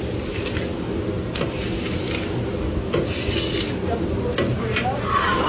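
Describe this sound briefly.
Metal scraper scraping across a hot steel flat-top griddle, pushing grease into the trough with a sizzle. There are occasional sharp clinks of the blade against the steel.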